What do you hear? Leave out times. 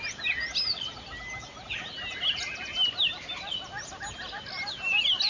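A chorus of birds chirping and calling, with many short, quick notes overlapping.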